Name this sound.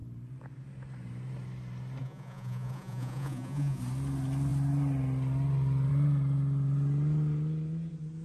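SUV engine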